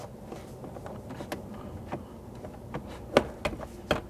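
Plastic door trim panel of a Ford Bronco rear door being handled and shifted against the door, with scattered light clicks and knocks of plastic; the sharpest knock comes a little over three seconds in.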